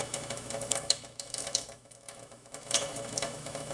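Water dripping and trickling from a kitchen faucet onto a stainless steel sink basin, an irregular run of small ticks and taps, with a faint steady hum underneath.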